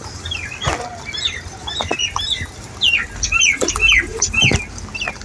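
Small birds chirping faintly in short, quick falling notes, busiest in the second half, mixed with a few sharp clicks and crunches from rabbits chewing dried apple peel.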